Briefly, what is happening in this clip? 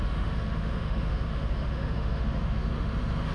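Semi truck's diesel engine idling with a steady low rumble, heard from inside the cab.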